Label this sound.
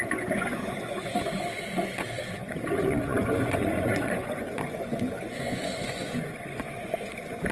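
scuba bubbles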